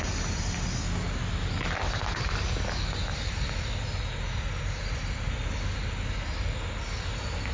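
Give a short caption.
Steady high-pitched insect chorus from the surrounding forest, over a faint low rumble.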